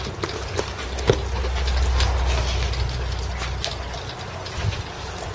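A single sharp shot from a VSR-10 spring-powered airsoft sniper rifle a little under one and a half seconds in, followed by a fainter click about two and a half seconds later. A low rumble runs for a few seconds after the shot.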